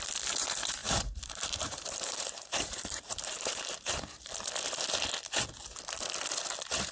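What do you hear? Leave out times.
Clear slime packed with foam beads being squeezed, stretched and pressed by hand: dense crunchy crackling and popping in irregular bursts.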